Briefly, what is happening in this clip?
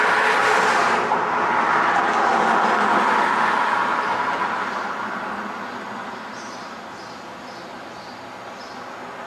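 Road traffic passing.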